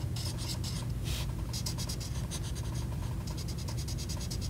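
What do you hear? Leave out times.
Blue felt-tip marker scratching across paper in rapid back-and-forth colouring strokes, pausing briefly now and then, over the steady low hum of a room fan.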